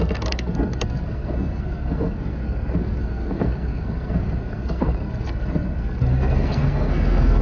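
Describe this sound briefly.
An off-road 4x4's engine heard from inside its cabin, running over a rough wet track with scattered knocks and rattles.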